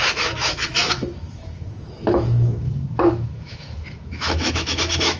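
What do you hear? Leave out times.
A plywood piston pattern being hand-sanded.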